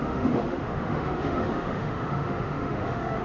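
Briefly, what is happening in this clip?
Nankai 6000 series resistance-controlled electric train running, heard from its motored lead car.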